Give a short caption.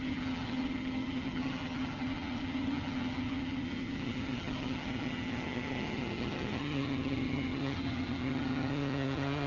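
Suzuki GSX-R125's single-cylinder engine under way.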